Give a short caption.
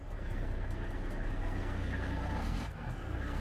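Cat C15 diesel engine of a Peterbilt 389 idling steadily, warming up after three days of sitting.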